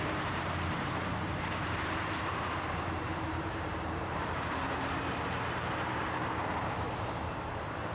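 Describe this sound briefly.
Jet aircraft engines running steadily at low power: a continuous rush with a faint low hum underneath.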